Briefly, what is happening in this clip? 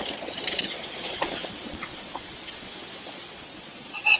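Food sizzling on a hot gas grill, with a few sharp clicks of metal tongs.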